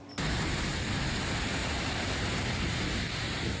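Floodwater from an overflowing river rushing through a breach in earthen banks: a loud, steady rush of water that starts suddenly about half a second in and cuts off near the end as a voice begins.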